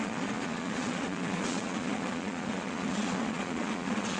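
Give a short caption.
Metrô Rio subway train standing at an underground platform, its onboard equipment giving off a steady low hum under an even rush of noise, with a few faint brief hisses.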